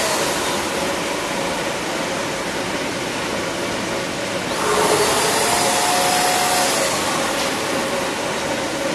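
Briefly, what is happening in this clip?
Corded handheld electric paint spray gun running steadily with a motor whine and a rush of air. Its pitch steps up and down slightly several times, and the hiss of the spray grows brighter and duller in turns.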